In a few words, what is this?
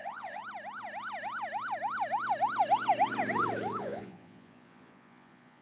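siren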